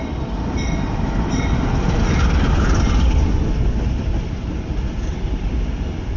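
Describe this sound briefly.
Three diesel locomotives running light, faint as they approach.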